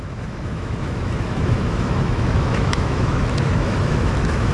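Steady wind buffeting the microphone, a low rumbling noise, with two faint clicks about two and a half and three and a half seconds in.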